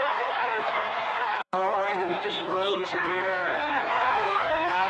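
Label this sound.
crowd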